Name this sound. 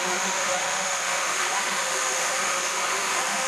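microwave oven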